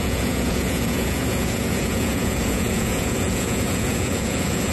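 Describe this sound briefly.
TIG welding arc burning steadily on 316 and 304 stainless steel plate: an even hiss with a thin high-pitched whine running through it, starting suddenly at the outset.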